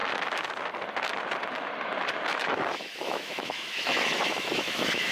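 Wind buffeting the microphone in gusts over the distant noise of an Embraer Legacy 600 business jet on the runway. About two and a half seconds in, this gives way to the steadier, high-pitched whine of its Rolls-Royce AE 3007 turbofans as the jet taxis close by.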